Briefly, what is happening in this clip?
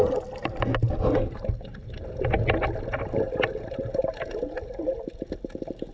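Muffled underwater sound from an action camera in its waterproof housing: water swirling and gurgling around it as the diver swims.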